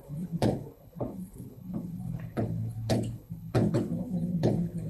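Marker pen writing on a whiteboard: a string of short taps and scrapes, about two a second, over a faint low hum.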